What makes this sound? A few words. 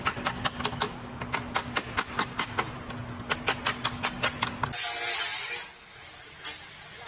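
hammer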